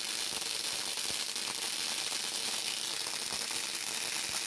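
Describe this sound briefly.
Ground fountain firework.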